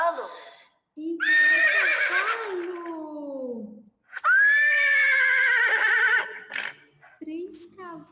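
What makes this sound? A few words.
duck, horse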